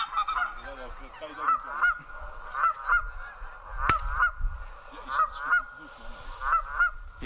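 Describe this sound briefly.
Geese honking.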